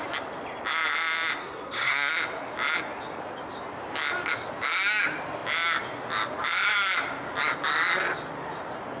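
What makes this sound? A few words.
raven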